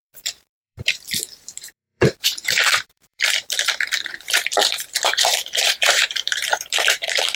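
Small paper pieces and a clear plastic sleeve handled, crinkling and rustling: a few faint ticks, then dense, irregular crackling from about two seconds in.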